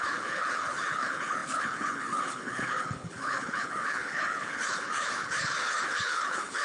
Bosque crows
Crows gather in huge numbers in the Bosque around Albuquerque
birds, crows, birdsong, forest, field-recording, nature, bird